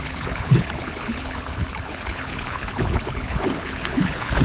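Sea water sloshing and lapping against a boat's hull, a steady wash with a few short dull thumps.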